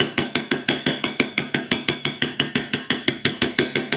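Mallet rapidly tapping a leather beveler, about seven even strikes a second, each a sharp knock with a short ring, as the tool is walked along the back edge of a carved stem on leather backed by a granite slab.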